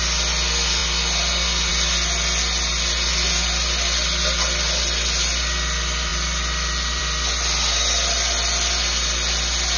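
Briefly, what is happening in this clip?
Electric motor of a bench belt sander running steadily, a continuous machine whine with constant loudness throughout.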